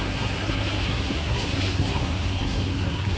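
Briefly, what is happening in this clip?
Tractor's diesel engine running steadily at an even speed.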